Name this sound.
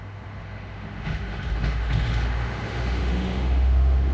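table saw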